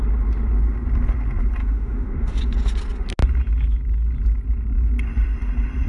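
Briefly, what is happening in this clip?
Wind buffeting the microphone of a camera on a moving mountain bike, a heavy steady rumble, along with the hum of its tyres rolling on tarmac.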